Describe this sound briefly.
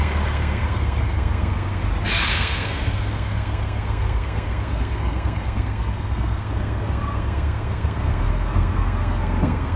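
MTA city bus engine running with a heavy low rumble as the bus pulls past close by.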